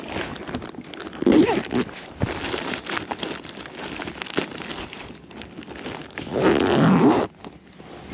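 Rustling, crinkling and scraping of fishing gear being handled right by the mic, with two louder rushes: one about a second in, and a longer one near the end.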